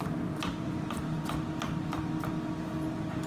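Chef's knife dicing an onion on a plastic cutting board: about seven quick knife strikes at roughly three a second, then one sharper knock near the end.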